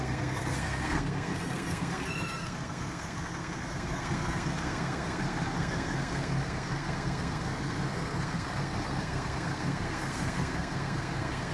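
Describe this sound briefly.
Rear-mounted Cummins ISBe inline six-cylinder diesel of a Materfer BU1115LE city bus running as the bus moves off and passes. Its note changes in steps a few times, and several short hisses of air are heard.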